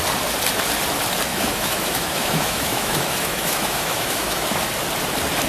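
Steady, dense splashing of a pack of swimmers doing front crawl through river water: arms and kicks churning the surface in a continuous patter of small splashes.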